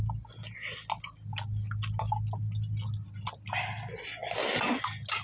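People chewing and smacking their lips as they eat rice and dal by hand, with small clicks and clinks from steel plates and a steel tumbler, and one louder rustling burst about four and a half seconds in.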